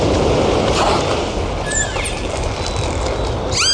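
Steady noise of surf breaking on a beach, with a few faint short whistles over it. Near the end comes a brief, louder run of high arching chirps.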